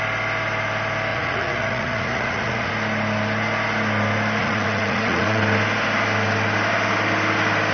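Large all-terrain mobile crane's diesel engine working steadily as the crane drives up the slope out of the field, growing louder as it comes close near the end.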